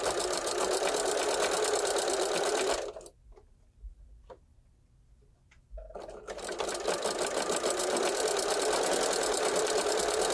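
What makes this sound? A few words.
sewing machine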